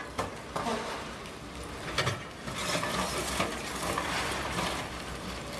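Demolition excavators with hydraulic jaws working broken concrete: a dense run of crunching, clinking knocks of concrete and rubble over the steady low rumble of the machines' engines.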